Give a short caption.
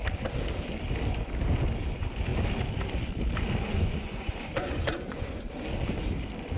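Mountain bike riding down a dirt trail: wind rumbling on the microphone over the tyre noise, with frequent knocks and rattles from the bike over bumps.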